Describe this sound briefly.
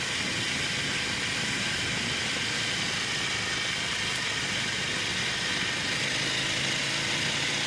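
Buell motorcycle engine running at cruising speed, its pitch slowly rising and falling with the throttle, under a steady rush of wind and road noise on an external microphone.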